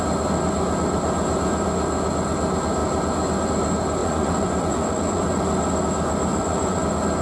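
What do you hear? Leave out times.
Diesel passenger train standing at the platform with its engine running: a steady, even drone with constant whining tones that does not change.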